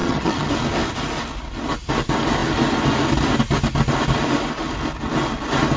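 Hand-held gas torch flame hissing steadily as it heats a coin to anneal (soften) the metal, with a few brief dips in the noise.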